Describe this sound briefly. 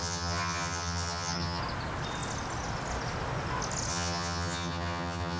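High-pitched chittering of a large flock of chimney swifts circling over and funnelling into a chimney, the calls overlapping continuously.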